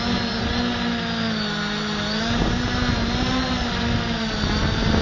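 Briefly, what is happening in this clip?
Q450 quadcopter's electric motors and propellers whining steadily, their pitch rising and falling as it flies, with a few bursts of low rumble.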